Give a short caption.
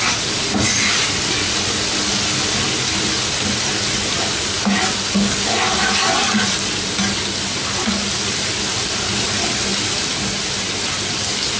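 Ginger-garlic paste sizzling in hot oil in a non-stick frying pan, with a steady hiss.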